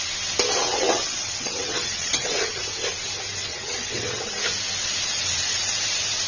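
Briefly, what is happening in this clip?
Spice paste and potato pieces sizzling in oil in a wok, stirred and scraped with a spatula, with a few taps of the spatula on the pan in the first part. The masala is fully fried and the oil is separating from it.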